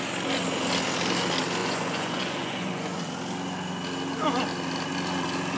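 Walk-behind petrol rotary lawn mower running steadily while being pushed over grass. A brief falling-pitch sound cuts in about four seconds in.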